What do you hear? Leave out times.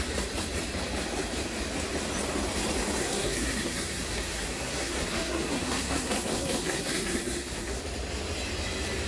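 Loaded and empty freight cars of a Canadian Pacific train (tank cars, covered hoppers, an autorack) rolling past on the adjacent track: a steady, loud rumble of steel wheels with clicking over the rail joints.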